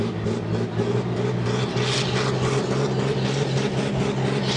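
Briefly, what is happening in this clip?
John Deere 4050's six-cylinder turbodiesel running flat out under heavy load, pulling a weight-transfer sled.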